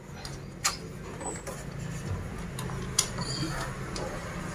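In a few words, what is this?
clicks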